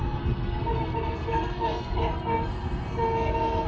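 Locomotive horn of an approaching train, sounded in warning at people on the track: a quick string of about six short toots, then a long held blast from about three seconds in, over a low rumble.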